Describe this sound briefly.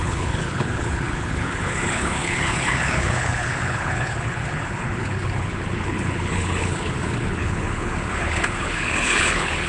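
Road traffic going past: a steady rumble of motor vehicles.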